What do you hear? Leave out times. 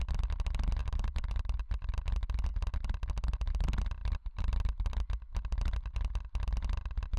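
Mountain bike rolling fast down a gravel road: tyres crunching over loose stones and dense rattling clicks from the bike and camera mount, under heavy wind rumble on the microphone.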